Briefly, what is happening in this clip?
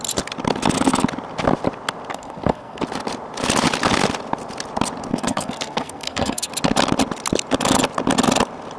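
Rapid, irregular clicking, rattling and scraping of plastic clips, wiring and small parts being handled and pried off the bare metal shell of a stripped car door.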